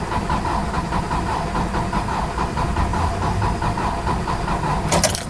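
Subaru EJ25D 2.5-litre flat-four being cranked over by the starter motor with the ignition module unplugged, so it spins evenly without firing. No knock is heard while it only cranks. The cranking stops about five seconds in, followed by a few clicks.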